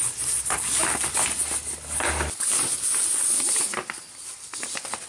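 Nylon fabric rustling and crinkling in short scattered bursts as a stuff sack is packed by hand, with a faint low hum that cuts off about halfway through.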